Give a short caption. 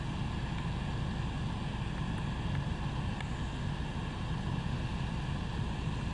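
2011 Suzuki SX4's 2.0-litre four-cylinder engine idling with the air conditioning and blower fan running, a steady drone heard from inside the cabin. A couple of faint clicks come from dash trim being handled.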